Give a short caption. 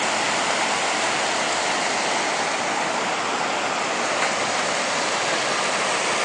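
Creek water rushing over rocks below a low dam, a loud, steady rush.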